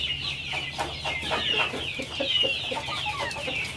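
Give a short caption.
Many chickens calling together: a dense, unbroken stream of short, high cheeping calls, with lower clucks mixed in now and then.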